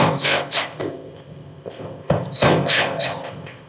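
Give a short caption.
Battery-powered impact driver with a Phillips bit running in three short bursts of rapid hammering clicks over a motor whine, loosening the screws of a pellet stove's top cover.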